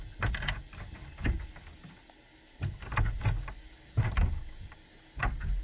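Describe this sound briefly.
Irregular knocks and thumps picked up by an underwater camera housing inside a wire cunner trap, as cunners bump against the camera and the trap mesh. About a dozen hits in loose clusters, over a faint steady underwater hiss.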